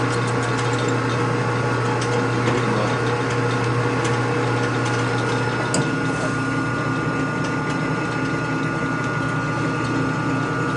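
Machine tool running steadily during machining, a constant hum with a hiss over it, and a single faint click about five and a half seconds in.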